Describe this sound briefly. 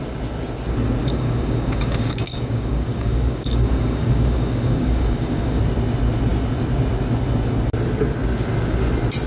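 Small hand tools on a watch movement's main plate.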